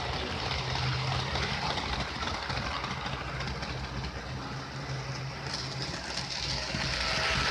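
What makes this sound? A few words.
model train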